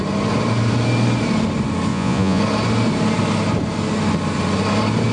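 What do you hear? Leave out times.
Valtra tractor engine run up to higher revs to drive the hydraulics tipping a loaded silage trailer.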